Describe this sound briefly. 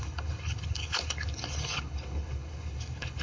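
Grosgrain ribbon being handled and folded by hand around a thin plastic plate: faint rustling with a handful of sharp clicks and taps scattered through, over a low steady hum.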